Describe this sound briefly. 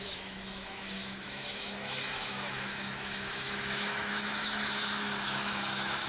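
Diesel engines of two modified pulling tractors, each run flat out at steady high revs with a loud hiss over the engine note as they drag the weight sled.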